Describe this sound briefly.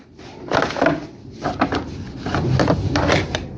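Sharp plastic clicks and knocks as a small perfume atomizer and bottles are handled in a clear plastic blister tray. The clicks come in clusters.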